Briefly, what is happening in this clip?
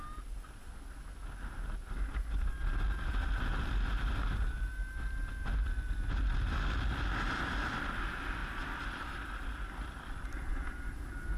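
Rushing wind buffeting a helmet camera's microphone as a paraglider flies, with a deep rumble that swells and eases several times. Faint short beeps from the flight variometer come through the wind now and then.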